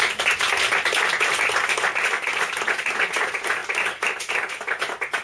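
Small audience applauding. The clapping starts suddenly, stays dense, then thins to a few last separate claps near the end.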